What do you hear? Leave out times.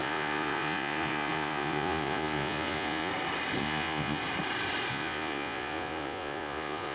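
Boeing 767-300ER's twin turbofan engines running as the jet rolls past after landing.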